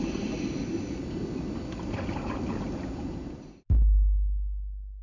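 Low underwater rumble and water noise, which cuts off about three and a half seconds in; a single deep boom then sounds and fades slowly.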